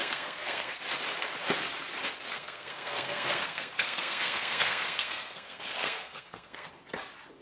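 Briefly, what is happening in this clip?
Plastic courier bag and white foam packing wrap being torn open and pulled apart by hand: crinkling, crackling rustles with sharp snaps.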